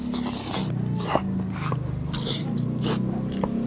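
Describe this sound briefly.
Close-up eating sounds of a person biting into crispy fried chicken.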